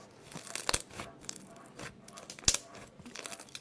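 Clay slime being pulled apart and pressed with the fingers, giving bursts of sharp sticky crackles and small pops. One louder single pop comes a little past the middle, and another run of crackles near the end.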